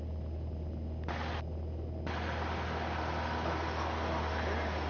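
Cessna 172's engine and propeller at takeoff power during the takeoff roll, heard inside the cabin: a steady low drone. A rushing noise grows in about two seconds in as the plane picks up speed.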